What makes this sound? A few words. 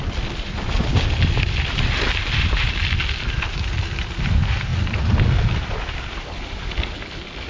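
wind noise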